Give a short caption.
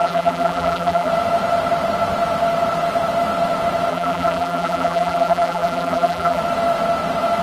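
Electric-vehicle quick charger running while charging a car: a steady electrical whine in two pitches, one an octave above the other, over a constant hiss and low hum.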